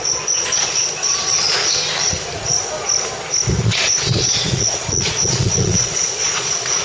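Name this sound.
insect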